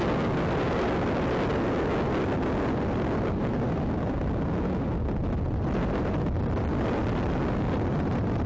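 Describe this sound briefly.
Heavy, steady wind rushing over the microphone of a motorcycle cruising at highway speed, with engine and road noise mixed in underneath.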